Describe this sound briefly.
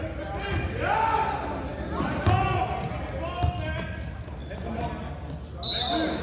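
A basketball bouncing on a gym floor, with a few sharp knocks, under players' and spectators' shouted voices ringing in a large hall.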